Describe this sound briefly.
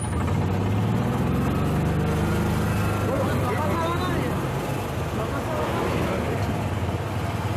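City bus engine heard from inside the cabin, its pitch rising and falling several times as the bus gathers speed through traffic, with voices chattering in the background.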